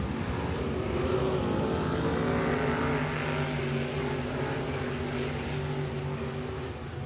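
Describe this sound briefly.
Race car engines lapping an oval track.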